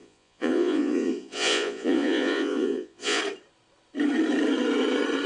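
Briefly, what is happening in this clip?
Made-up Bramatherium calls pieced together from camel, moose and bull sounds: a run of about eight rough, low animal calls in quick succession, most of them short.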